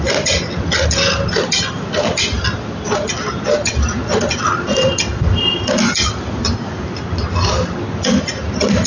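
Large tailor's scissors snipping through kurti dress fabric along a chalk line: a run of short, crisp snips, about two a second, with a brief pause partway through.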